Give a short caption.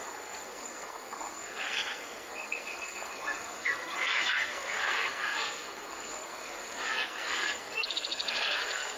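Nature ambience of birds calling.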